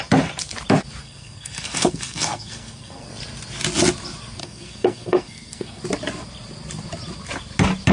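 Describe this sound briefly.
Cleavers chopping carrots and lemongrass on thick round wooden chopping blocks: a quick even run of chops, a stretch of scattered single strokes.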